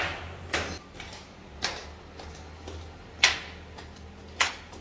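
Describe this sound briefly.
Footsteps going down concrete stairs in a stairwell.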